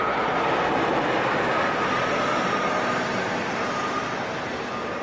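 City street traffic: a car drives past close by and a tram runs along behind it, a steady rush of road noise that slowly fades, with a faint thin whine over it.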